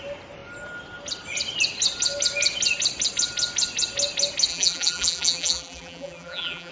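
Birdsong: one bird repeating a rapid high chirp, about four or five a second, from about a second in until near the end, with other birds calling faintly around it.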